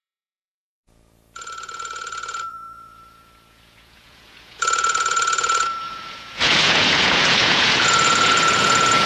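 An old telephone's bell ringing in repeated bursts about a second long, three of them, unanswered. Partway through, heavy rain comes in suddenly and loudly, and the ringing carries on through it.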